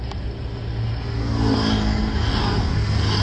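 Steady low rumble of a car heard from inside the cabin, swelling slightly in the middle.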